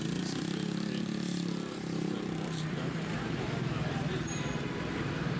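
City street sound: a motor vehicle engine running close by, with people's voices in the background.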